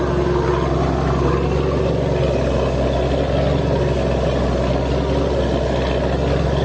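Ferry's engine running steadily, with water rushing and churning along the hull.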